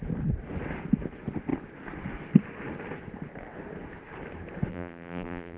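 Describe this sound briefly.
Footsteps crunching and knocking irregularly on a rocky mountain path, with wind gusting over the microphone.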